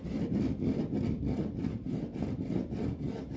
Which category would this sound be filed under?
Sound effects > Objects / House appliances